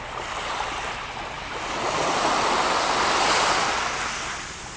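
Small waves washing up onto a sandy beach. One wash swells about halfway through and fades again.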